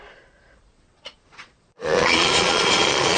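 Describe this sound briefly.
A few light clicks and knocks of wood and a miter gauge being handled.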